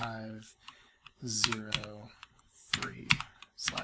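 Typing on a computer keyboard: short runs of key clicks as an IP address is entered.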